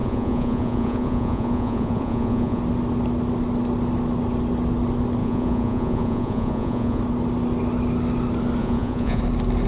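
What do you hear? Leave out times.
A steady motor hum holding one even pitch, with a low rumble beneath it.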